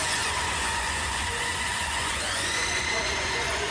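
Police motorcycle engines running as the bikes pull slowly out of the lot, over a steady low rumble, with a rising pitch about two and a half seconds in.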